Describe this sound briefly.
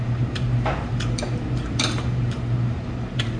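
Metal chopsticks clicking against ceramic dishes and bowls as food is picked up, a series of light separate clinks, over a steady low hum.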